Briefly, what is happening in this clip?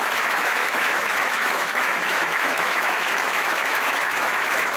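Audience applause breaking out all at once and holding steady.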